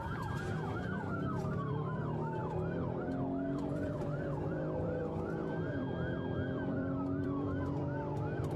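Police car siren on a rapid yelp, its pitch sweeping up and down about two to three times a second, with a slower wailing siren gliding downward over it several times, above steady vehicle noise.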